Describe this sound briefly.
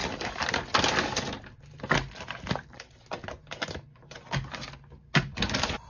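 Kitchen cooking sounds.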